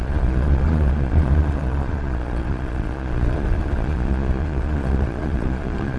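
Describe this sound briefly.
Car driving at a steady pace: a low, even rumble of engine and road noise.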